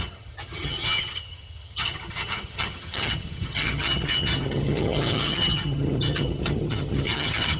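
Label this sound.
metal tubes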